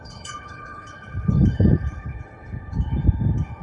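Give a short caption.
Large metal-tube wind chime ringing in the wind: overlapping sustained tones with frequent light strikes.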